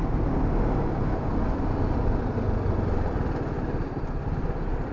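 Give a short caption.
Motorcycle engine running under way, mixed with wind rush on the helmet-mounted microphone.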